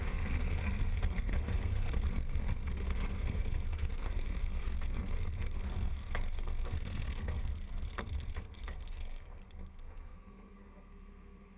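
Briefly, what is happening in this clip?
Jeep driving along a dirt trail, heard from a camera mounted outside on the fender: a heavy low rumble of wind buffeting and tyre and engine noise with scattered crackles.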